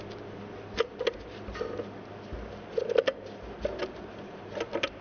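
Scattered metal clicks and taps as a clutch compression tool is threaded into and tightened on a clutch pressure plate, compressing its diaphragm spring, over a steady low hum.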